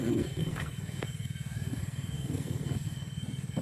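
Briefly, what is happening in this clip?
Small boat engine running steadily at low speed, a low pulsing hum, with a few short thuds as the boat pushes through water hyacinth.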